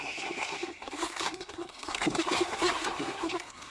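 A hand swishing plastic toy cars around in a basin of muddy water: irregular sloshing and splashing.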